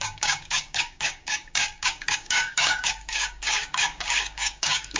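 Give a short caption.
Spoon beating raw eggs in an aluminium pot.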